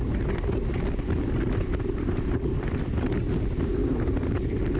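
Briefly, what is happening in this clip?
Loud, steady wind noise buffeting the microphone of a camera riding on a road bike at race speed, with small irregular gusts.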